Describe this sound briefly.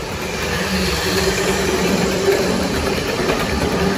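Lima HST model train power car running on its track with a new CD replacement motor: a steady motor and gear hum, carrying the typical Lima gearing noise, along with the wheels rolling on the rails.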